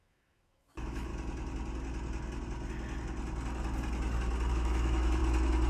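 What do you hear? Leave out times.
Fuel transfer pump and the engine driving it running steadily as diesel is pumped through a mechanical gallon meter.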